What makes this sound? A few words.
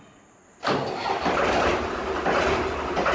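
tractor engine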